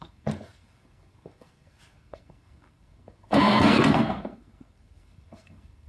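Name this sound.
electric toy motor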